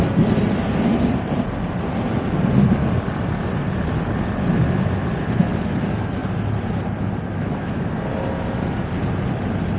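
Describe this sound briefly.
BMW F900R's parallel-twin engine pulling hard under acceleration.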